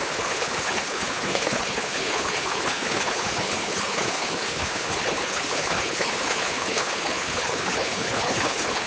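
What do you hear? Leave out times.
Pond water rushing steadily through a breach in a beaver dam, churning and foaming down the drainage channel as the beaver pond drains.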